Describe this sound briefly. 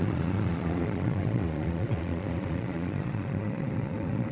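Diesel engine of a backhoe loader running steadily.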